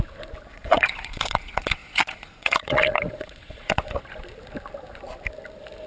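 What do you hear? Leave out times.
Water sloshing and gurgling heard through an underwater camera.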